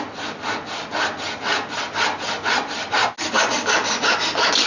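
Flush-cut saw sawing off the protruding end of a glued-in wooden bow tie key, in quick, even back-and-forth strokes, with a brief pause about three seconds in.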